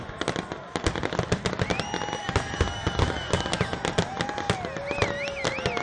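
Aerial fireworks display: a rapid, unbroken barrage of bangs and crackles, with several whistles gliding up and down in pitch over it.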